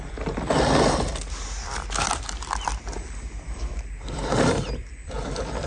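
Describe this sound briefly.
Knobby tyres of a small RC rock crawler crunching and scraping over loose shale.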